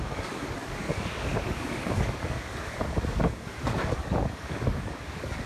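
Hurricane-force wind blowing hard and buffeting the microphone in gusts, with several sharper gusts a little past the middle.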